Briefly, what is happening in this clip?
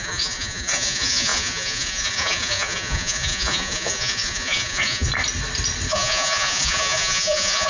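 Onion and spice masala sizzling in a metal pot as it is stirred with a wooden spoon, the spoon scraping and knocking on the pan.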